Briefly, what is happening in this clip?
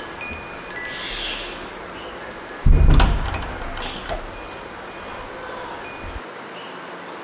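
Wind chimes tinkling sparsely over a steady high hiss.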